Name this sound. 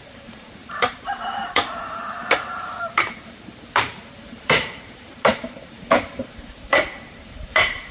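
hand tool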